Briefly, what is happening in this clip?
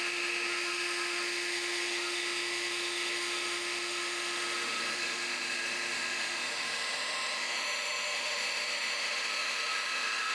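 Shapeoko XXL CNC's DeWalt router spinning a quarter-inch end mill with a steady high whine.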